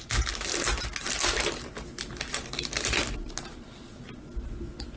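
Foil trading-card pack wrapper crinkling and tearing while cards are handled, a quick run of crackles for about three seconds, then only faint handling clicks.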